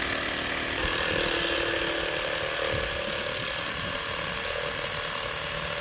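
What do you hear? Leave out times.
RIDGID 18V brushless cordless jigsaw cutting through plywood, running in long stretches with several short breaks.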